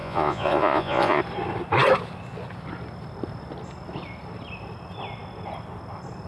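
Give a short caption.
Dogs growling in rough play as they wrestle.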